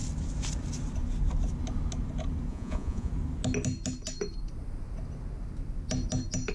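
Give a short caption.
Hammer tapping a punch against a broken-off bolt in the cast iron engine block of a Jeep 4.0 inline-six, driving it round to work the sheared bolt loose. The strikes come in bursts of quick, ringing metallic taps, with short pauses between bursts.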